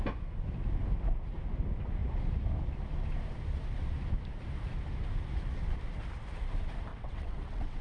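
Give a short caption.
A 4x4 driving slowly over a rutted dirt and rock trail: steady low rumble of engine and tyres, with wind buffeting the microphone.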